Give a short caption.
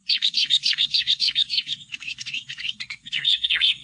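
Sooty-headed bulbul calling excitedly.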